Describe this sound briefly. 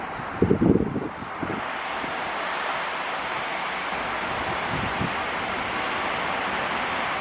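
Düwag N8C articulated tram running in along the track and slowing at the platform.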